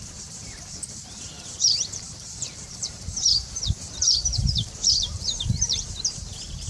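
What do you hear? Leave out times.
Saffron finch calling.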